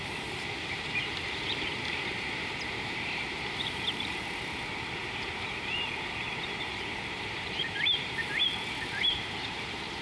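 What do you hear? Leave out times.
Steady rushing of river water under many short bird chirps scattered throughout.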